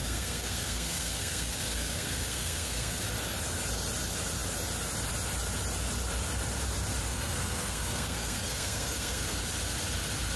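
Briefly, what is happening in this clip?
Garden hose nozzle on its mist setting, spraying a fine water mist with a steady hiss.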